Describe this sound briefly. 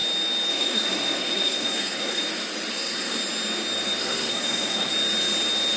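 Steady whirring of an air blower with several high-pitched whines held on one pitch, like the aeration blower that keeps a biofloc tank oxygenated.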